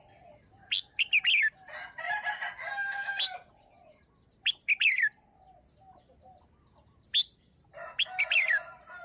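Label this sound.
bulbul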